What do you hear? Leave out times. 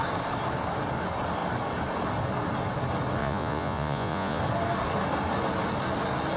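Police car driving at speed in a pursuit: steady engine and road noise heard from inside the car.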